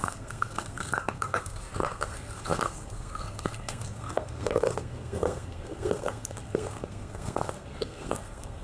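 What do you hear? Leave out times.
Pieces of a fired terracotta clay pot being bitten and chewed, close to the mic.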